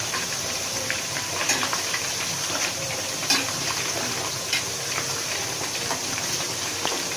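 Chicken pieces deep-frying in a stainless steel wok of oil thick with grated galangal: a steady sizzle, with a metal ladle clinking and scraping against the wok a few times as the pieces are stirred and turned.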